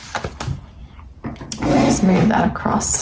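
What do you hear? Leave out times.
Clear plastic binder sleeves rustling and crinkling as pages are turned and a banknote is slid into a vinyl envelope.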